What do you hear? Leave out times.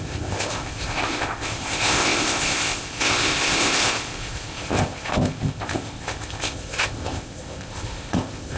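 Plastic wrapping and cardboard packaging rustling and crinkling as they are handled and pulled apart, with scattered knocks and clicks.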